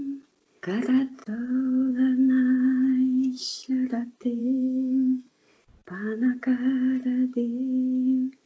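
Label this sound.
singing voice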